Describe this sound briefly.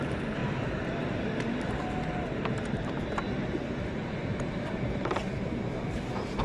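A boat motor running steadily, a low even hum with no change in speed.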